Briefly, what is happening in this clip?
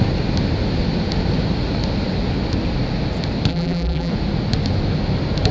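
Wind buffeting the microphone, a heavy steady low rumble, with a scattering of short sharp knocks from the basketball game on the outdoor court.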